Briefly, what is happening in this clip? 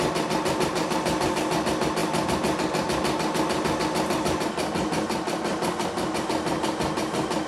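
CNY E960 computerized embroidery machine stitching a design.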